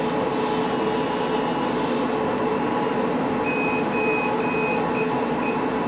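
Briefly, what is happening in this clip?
Steady machine drone of a CO2 laser engraver setup running a test burn, dominated by the water chiller, which is kind of loud, with the air assist and exhaust fan.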